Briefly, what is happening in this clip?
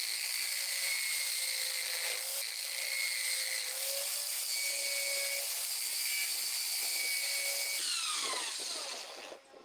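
Small electric motor turning a wooden wheel in a chuck, with a steady whine and the scraping of a hand tool cutting the spinning wood.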